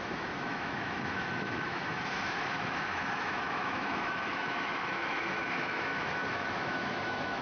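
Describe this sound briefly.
Great Western Railway passenger train rolling slowly through the station.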